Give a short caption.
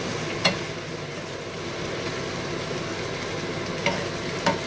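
Taro stem stir-fry sizzling in a frying pan while a wooden spatula stirs it. Now and then there is a sharp knock of the spatula against the pan.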